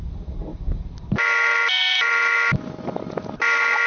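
Two long, steady horn-like buzzing tones, the first starting about one and a half seconds in and briefly jumping higher in pitch midway, the second starting just before the end after a short gap. Before them, a low rumble with a few clicks.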